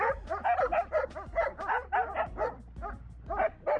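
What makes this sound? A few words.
dog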